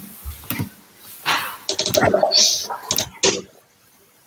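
A few irregular clicks and taps of a computer keyboard and mouse, heard through a video-call microphone.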